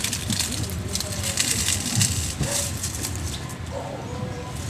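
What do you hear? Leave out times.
Intermittent rustling and crinkling as a trellis line is handled and tied around a concrete post, in irregular bursts with a few sharper scrapes.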